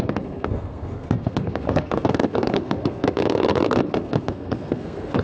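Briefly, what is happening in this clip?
Fireworks display: a dense run of aerial shells bursting, with rapid crackling and popping between the booms.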